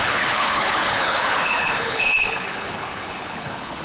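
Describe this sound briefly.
Street traffic with diesel buses and a lorry passing close by, each swelling and fading as it goes past.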